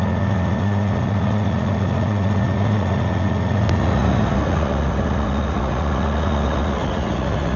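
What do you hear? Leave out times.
Autogyro engine and pusher propeller droning steadily as heard inside the open cockpit in flight.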